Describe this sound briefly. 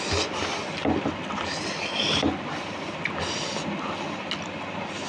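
Eating sounds of rice eaten by hand.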